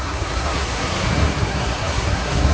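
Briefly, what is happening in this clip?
Water rushing out through a glacial lake's outlet canal and sluice, with wind buffeting the microphone in gusts.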